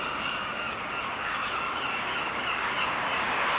Belfast City Hall
A starting point for locals and tourists, it points us in different directions to go. Whether that is for shopping, drinking, grabbing a quick snack, or finding local tours. Yet, the only thing that truly remains is the scheduled buses that pass in front of the City Hall, and the one lady who feeds a group of seagulls in front of the Burger King.